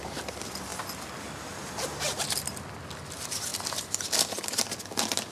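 Rustling and zipping of a handbag as someone rummages in it for money, with short crackly scrapes that grow busier in the second half.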